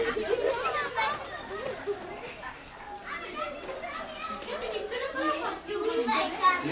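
Children's voices: several children chattering and calling out at once, overlapping with one another.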